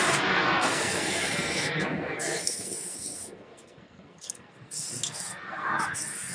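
Aerosol spray-paint can hissing as it sprays, a long continuous spray that stops for about a second and a half near the middle, then starts spraying again.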